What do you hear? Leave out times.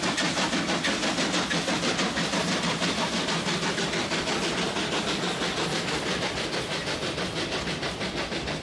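Two steam locomotives working hard together, their exhaust beating rapidly and steadily.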